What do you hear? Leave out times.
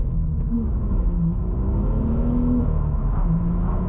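BMW M2's turbocharged straight-six, with a modified aftermarket exhaust, heard from inside the cabin on the move.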